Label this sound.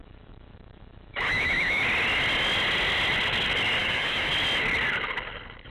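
car engine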